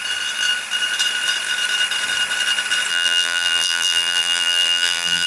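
Flexible-shaft rotary tool spinning a small burr against the aluminium Simson engine case, grinding it rough. A steady high-pitched whine that starts abruptly, with scratchy cutting noise over it.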